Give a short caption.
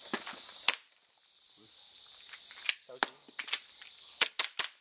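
Airsoft pistol firing.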